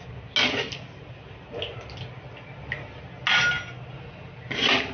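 Metal ladle clinking and scraping against a steel kadai and a steel serving bowl as curry is stirred and ladled out: three sharp clinks, about half a second in, about three and a half seconds in (the loudest), and near the end.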